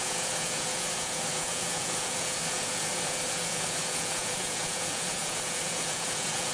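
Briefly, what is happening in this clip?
Kitchen faucet running a steady stream into bathwater in a stainless steel sink: an even, unbroken hiss of falling water, with a faint steady tone beneath it.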